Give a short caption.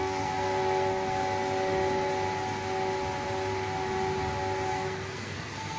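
Recorded backing track for a mime act, played over loudspeakers.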